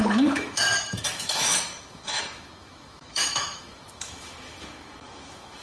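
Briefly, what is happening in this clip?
A metal spoon stirring a thick dressing in a glass bowl, clinking and scraping against the glass.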